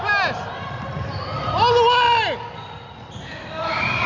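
A basketball being dribbled on a hardwood gym floor, with sneakers squeaking in a few quick chirps near the start and one longer squeal about halfway through.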